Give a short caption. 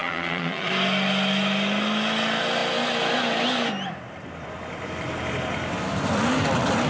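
Mud-bog truck engines revving hard, the pitch climbing and falling again and again.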